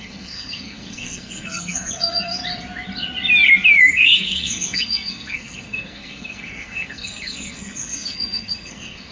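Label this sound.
bird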